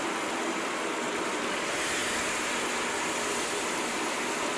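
Steady, loud rushing noise of an electric fan running close to the microphone.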